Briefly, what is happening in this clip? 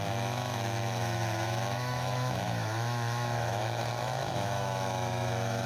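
Two vintage chainsaws running together while cross-cutting logs, their engine pitch rising and falling as the chains load up in the wood.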